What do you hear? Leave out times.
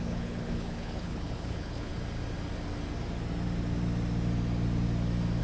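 Steady drone of a DC-3's twin radial piston engines and propellers on approach, a deep pulsing tone that swells and fades slowly, while the landing gear travels down.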